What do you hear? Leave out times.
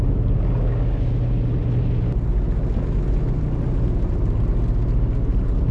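Charter fishing boat's engine running steadily with a low hum.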